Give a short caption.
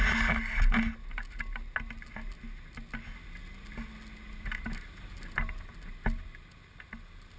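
Off-road 4x4's engine working at low speed on a rocky trail, with tyres crunching and knocking over loose rock and wind buffeting the side-mounted camera. The noise comes in stretches.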